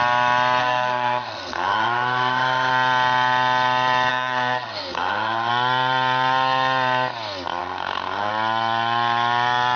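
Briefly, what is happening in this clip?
Two-stroke chainsaw at full throttle cutting into a sengon log.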